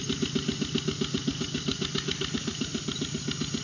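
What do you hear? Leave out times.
Two-wheel walk-behind tractor's single-cylinder diesel engine running steadily with a fast, even chugging as it pulls a tiller through the field, growing slightly fainter as it moves away.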